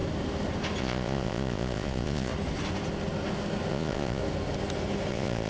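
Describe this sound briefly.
Cummins ISC inline-six diesel and Allison B400R automatic transmission of a 2002 Blue Bird CS transit bus, heard from inside the passenger cabin while under way: a steady engine drone with road noise and a few brief interior rattles.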